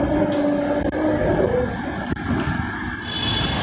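Low, continuous rumble of wind and road noise on a camera microphone as an Ather 450 electric scooter rolls along slowly. A steady hum runs under it for the first second and a half, dipping slightly in pitch as it fades out.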